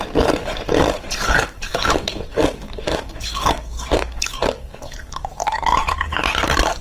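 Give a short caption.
Clear ice chunks being bitten and chewed, crunching and cracking between the teeth in a quick, unbroken run of sharp cracks.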